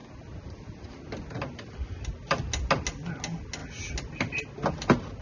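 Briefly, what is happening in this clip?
Irregular clicks and knocks of hand tools and plastic air-intake parts being handled as the intake is unbolted and worked loose.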